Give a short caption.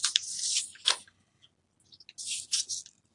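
Origami paper being folded and creased by hand: faint, irregular rustling and crinkling in short scattered bursts as a corner is folded to the centre crease and pressed flat.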